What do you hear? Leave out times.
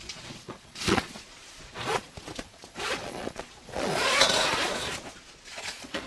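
A fabric carry bag being unzipped and handled.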